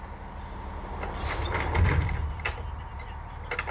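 Box truck's engine idling in a steady low hum, with one heavy thud about two seconds in as the worker at the back of the truck handles its rear door and liftgate.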